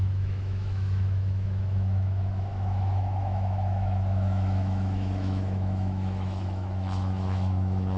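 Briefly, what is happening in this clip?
Propeller aircraft engine running with a steady low drone.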